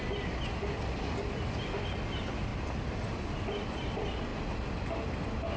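A series of short animal calls at an uneven pace, a few every second, over a steady low rumble.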